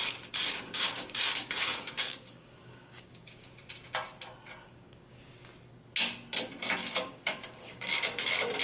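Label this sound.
ratchet wrench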